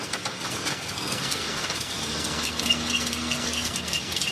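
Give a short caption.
Old carburetted Jeep engine running again after years of standing, fed with fuel poured straight into the carburettor.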